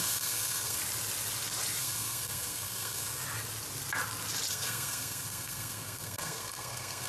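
Chicken pieces in beaten yogurt and oil sizzling faintly in a karahi while a spatula stirs them, with a light knock of the spatula about four seconds in.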